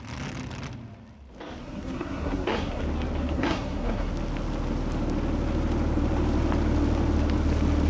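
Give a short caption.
Off-road vehicle engine revving.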